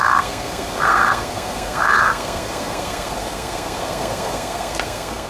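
A crow cawing three times, about a second apart, over a steady outdoor background hiss; a brief click follows near the end.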